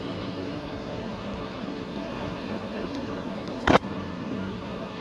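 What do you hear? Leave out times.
Iveco Crossway bus heard from inside the passenger cabin while driving.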